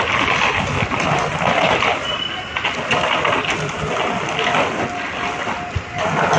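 Birds calling over steady outdoor street ambience, with a brief high chirp about two seconds in and a short steady tone a little later.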